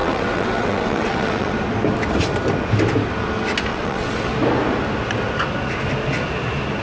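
Steady hum of machinery on a factory floor, with a forklift passing close at the start. A scatter of sharp clicks and clanks comes from about two seconds in.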